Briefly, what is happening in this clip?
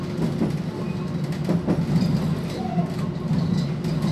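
Cabin sound of a Stadler Regio-Shuttle diesel railcar on the move: a steady low drone of engine and running gear, with wheels clicking and knocking over rail joints and points.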